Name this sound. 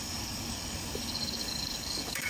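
insect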